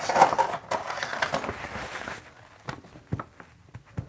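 Paper towel rustling and crinkling as it is picked up and handled, with a few light ticks afterwards.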